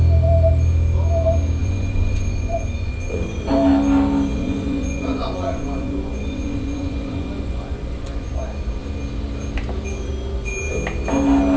boxberg, transnaturale, installation, klangplateau
soundmap d - social ambiences and topographic field recordings